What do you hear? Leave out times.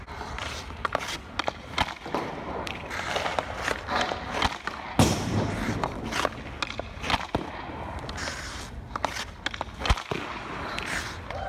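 Ice hockey practice on the rink surface: a stick blade repeatedly clacks against pucks, and skate blades scrape the ice.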